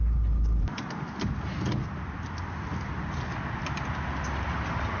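A van's engine running, a loud low rumble heard from inside the cab, which cuts off abruptly about half a second in. Then a steady rushing hiss of fuel flowing from a pump nozzle into the van's tank, with a few clicks.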